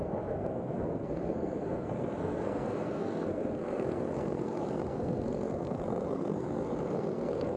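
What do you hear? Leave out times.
Steady wind and road noise on an action camera's microphone, riding an electric scooter through traffic.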